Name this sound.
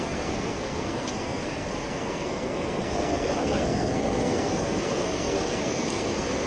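surf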